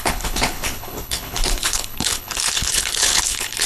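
Foil wrapper of a Panini Prizm trading-card pack crinkling as it is handled, with faint rustling of cards; the scratchy sounds come more often near the end.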